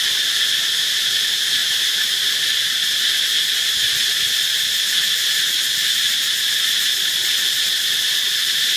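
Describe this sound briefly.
Insects buzzing in a steady, unbroken chorus, high-pitched and constant.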